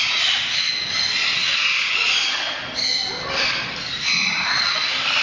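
A flock of parrots, mostly macaws, squawking and calling over one another without a break.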